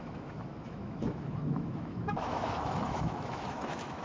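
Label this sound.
wind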